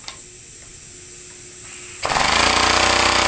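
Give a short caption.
Compressed air piston engine running fast with a rapid exhaust chatter, worked by a diaphragm-valve throttle.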